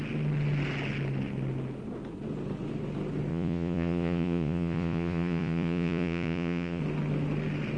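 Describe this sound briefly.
An air attack on a moving train.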